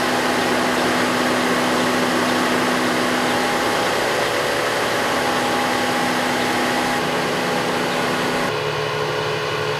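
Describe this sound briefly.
Steady mechanical hum over a broad hiss.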